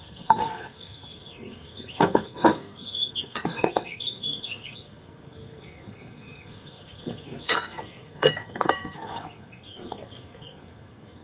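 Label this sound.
knife chopping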